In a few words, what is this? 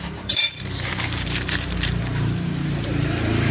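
tableware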